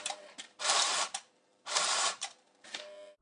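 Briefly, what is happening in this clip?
Lionel O gauge toy trains and accessories at work.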